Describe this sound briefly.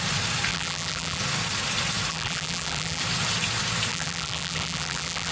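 Cubed chicken breast frying in hot oil in a pan: a steady sizzle with fine crackling, the meat being seared.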